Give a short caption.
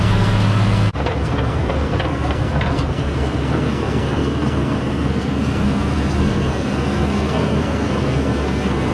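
International 1086 tractor's six-cylinder diesel running steadily under load, powering a New Idea 486 round baler.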